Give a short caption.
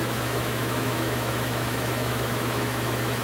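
Steady hum of a fan over a constant hiss.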